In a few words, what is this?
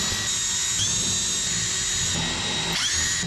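power drill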